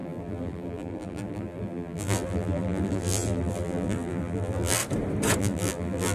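Steady low hum of a vehicle engine running. From about two seconds in there are several sharp clicks and scrapes of metal work.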